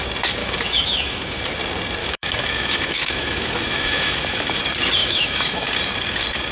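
Scattered sharp clicks and taps of a knife blade knocking against the wooden sticks of a stick-built roasting oven, with a louder cluster of knocks about two and a half seconds in.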